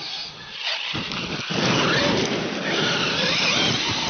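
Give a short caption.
Traxxas electric RC monster truck driving hard over dirt and grass: its motor whines up and down and its tyres scrabble.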